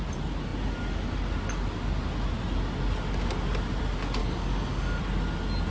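Steady low rumble of idling diesel engines, with a few light clicks and knocks as a diesel pump nozzle is handled and set into a trailer reefer unit's fuel tank. A faint steady whine comes in near the end.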